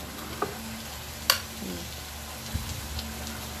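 A metal spoon stirring and scooping through coconut-milk sauce in a glass baking dish, with small ticks and one sharp clink of spoon on glass about one and a half seconds in, over a steady hiss.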